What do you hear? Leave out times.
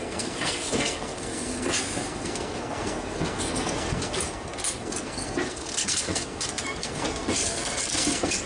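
Passenger coaches of the Cuyahoga Valley Scenic Railroad train rolling past close by, their wheels clattering over the rail joints in a steady run of clicks and knocks.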